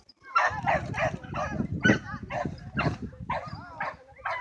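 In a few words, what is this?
dog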